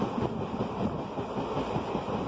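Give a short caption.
Passenger train carriage running along the track, heard at an open barred window: a steady rumbling clatter of wheels and coach.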